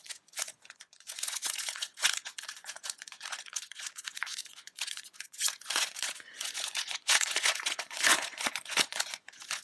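Foil wrapper of a Yu-Gi-Oh! booster pack being torn open and crinkled, an irregular crackling that comes in bouts and is loudest about three-quarters of the way through.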